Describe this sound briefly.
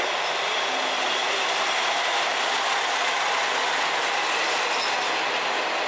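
JR West KiHa 120 diesel railcar pulling slowly into the platform: its diesel engine runs under the rumble and hiss of the wheels on the rails, growing louder as the car comes alongside.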